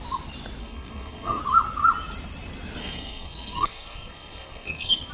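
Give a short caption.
Countryside ambience of several birds chirping and calling over a steady hiss.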